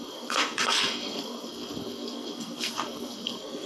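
Metal spoon scraping and clinking against a plastic plate while scooping food, a few quick scrapes about half a second to a second in and a fainter one near three seconds.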